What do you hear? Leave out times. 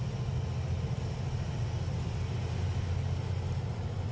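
Truck engine running steadily while under way, a constant low drone mixed with road noise, heard from inside the cab.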